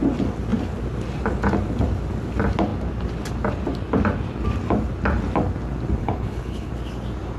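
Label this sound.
spatula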